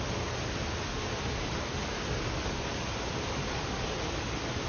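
Steady rush of a waterfall pouring down a rock wall into a pool, an even, unbroken hiss.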